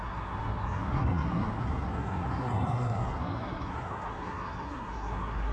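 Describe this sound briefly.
Steady rushing outdoor background noise, with small birds chirping high above it throughout.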